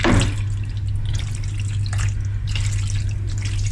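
Metal spatula mixing saucy macaroni and prawns in a metal oven dish: soft, wet squelching and dripping, with one sharp knock near the start.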